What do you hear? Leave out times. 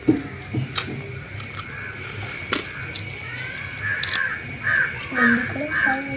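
A bird calling repeatedly.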